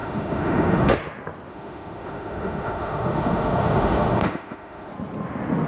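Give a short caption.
Aerial fireworks bursting overhead in sharp bangs.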